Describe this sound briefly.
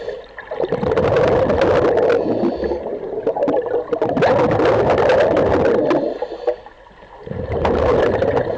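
Underwater breathing through a diver's regulator.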